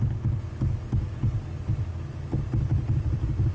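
A man coughs once at the start, followed by a low throbbing, about three uneven thumps a second, over a steady low hum.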